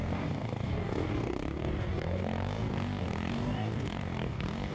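Two-stroke KTM 250 EXC dirt bike engine running under gentle, varying throttle, the revs rising and falling. It is held back because the rain-soaked trail is too slippery to open the throttle.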